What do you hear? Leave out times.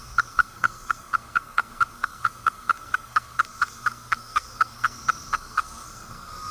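17-year periodical cicadas calling.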